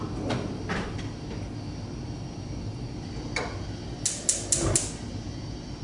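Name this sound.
stove igniter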